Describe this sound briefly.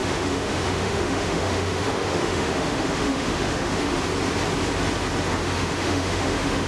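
Passenger ferry under way: its engine drones steadily beneath the rush of water from the hull and wake. The sound holds at one even level throughout.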